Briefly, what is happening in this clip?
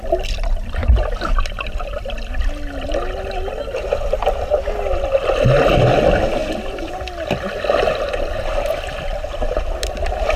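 Muffled underwater sound from a camera held beneath the surface of a swimming pool: water moving and bubbling, with occasional low thumps.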